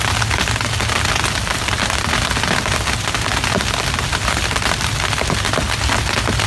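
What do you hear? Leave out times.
Steady patter of light rain, many tiny crackling drops, with a faint low hum underneath.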